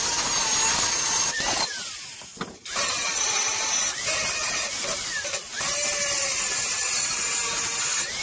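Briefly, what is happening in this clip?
Angle grinder fitted with a hard grinding wheel grinding leftover chain-link steel down smooth, its pitch wavering as it is pressed into the metal.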